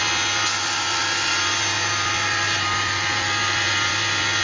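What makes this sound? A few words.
jointer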